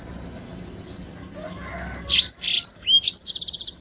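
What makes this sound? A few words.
canary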